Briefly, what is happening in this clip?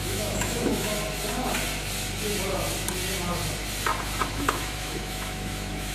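Clicks, knocks and rubbing of hands and tools on the metal guide rails and fittings of a bottle-filling machine's conveyor during changeover, over a steady hum and high hiss.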